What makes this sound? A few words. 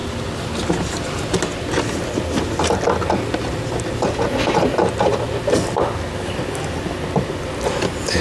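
wiring connector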